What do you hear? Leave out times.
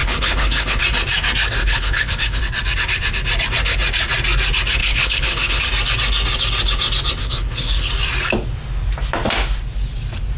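Fast back-and-forth sanding strokes of an abrasive across a copper printmaking plate, scrubbing and polishing its surface, broken by a few short pauses. A steady low hum sits underneath.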